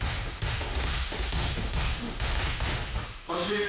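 Several rubber balls being tossed, caught and bounced by a group of children on judo mats: a quick, irregular run of dull thuds and slaps, about three a second.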